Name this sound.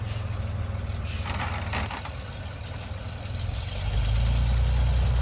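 truck engine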